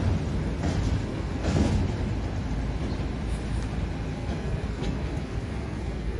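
Heavy diesel trucks with trailers rolling slowly past: a steady low engine rumble mixed with tyre noise.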